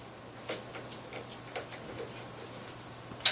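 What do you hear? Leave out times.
Irregular light clicks and taps of a hand screwdriver and its nut-driver bit being handled, about nine in all.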